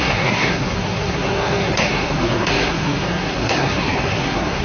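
Metal spatula clicking and scraping on a steel tray as hot sugar syrup is spread and folded, with three sharp clicks in the second half, over a steady low hum.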